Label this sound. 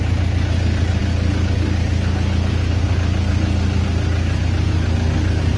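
drone hum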